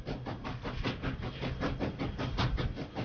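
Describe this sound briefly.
Steam locomotive Canadian National 89 running past with its train: heavy rumble and rapid clicking of wheels over rail joints.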